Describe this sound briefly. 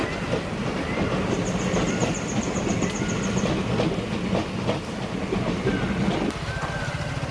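Passenger train rolling past close by: a loud, steady rumble and clickety-clack of coach wheels on the rails.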